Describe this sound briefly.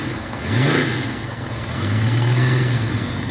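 1978 Benelli 750 Sei's air-cooled inline six-cylinder engine, breathing through its six-pipe exhaust, catching and settling into a steady idle. Later it is revved with a series of quick throttle blips that rise and fall sharply.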